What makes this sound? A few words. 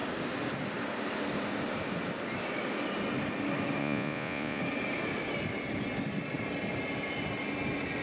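train wheels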